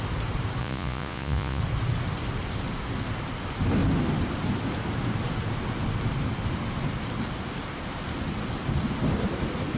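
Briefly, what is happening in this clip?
Steady rain with rolling thunder.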